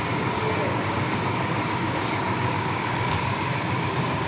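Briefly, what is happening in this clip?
A bus's diesel engine idling close by.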